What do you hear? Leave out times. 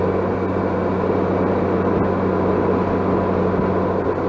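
Touring motorcycle riding along at road speed: a steady engine hum under wind and road noise buffeting a helmet-mounted camera.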